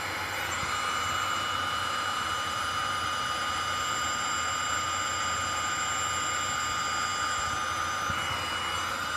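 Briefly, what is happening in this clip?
Electric heat gun running steadily, shrinking the sleeves of marine-grade heat-shrink crimp connectors: a rush of blown air with a high whine on top. The whine drops out and comes back a few times.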